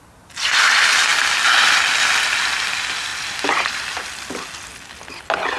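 Eggs poured onto a hot metal tray of chopped tomatoes and onions set over embers, hitting with a sudden loud sizzle about half a second in that slowly dies down. As a fork and spoon stir them in, the metal utensils click and scrape on the tray a few times, the sharpest click near the end.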